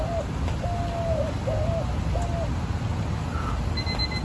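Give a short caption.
Steady low background rumble.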